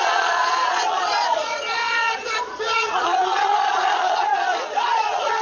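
A crowd of people shouting over one another, many raised voices at once, loud and without a break.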